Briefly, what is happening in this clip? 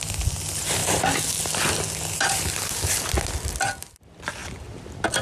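Romaine lettuce halves sizzling on a charcoal grill grate, with sharp clicks of metal tongs against the grate as they are turned and lifted.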